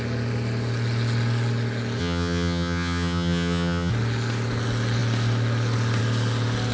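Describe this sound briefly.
Case International 1455 tractor's diesel engine running hard and steady under full load while pulling a weight sledge, its drone holding one pitch and growing gradually louder as the tractor comes closer.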